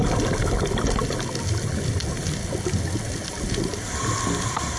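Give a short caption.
Scuba diver breathing through a regulator.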